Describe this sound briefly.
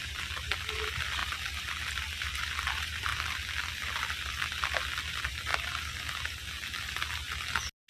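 Steady rain falling on floodwater: a dense, even hiss of drops hitting the water surface.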